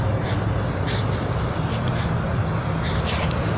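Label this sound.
cricket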